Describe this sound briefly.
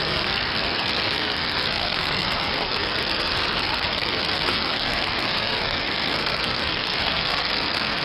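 A loud, steady hiss of noise on a motorcycle-mounted camera's microphone drowns out the engine.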